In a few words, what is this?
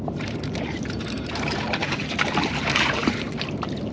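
fish splashing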